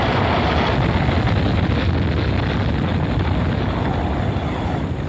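A loud, steady rumbling noise with no clear pitch, fading out near the end.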